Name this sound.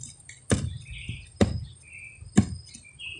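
digging tool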